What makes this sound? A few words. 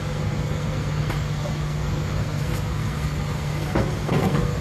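bench equipment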